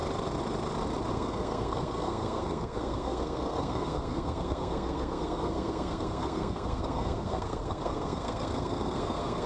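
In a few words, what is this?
go-kart engine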